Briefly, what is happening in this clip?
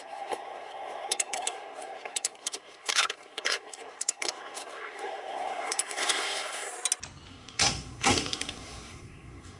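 Ratchet head of a long torque wrench clicking in short runs, with a few sharp louder clicks, as the cylinder head bolts of a Cat 3126B/C7 diesel are tightened in sequence to 211 foot-pounds.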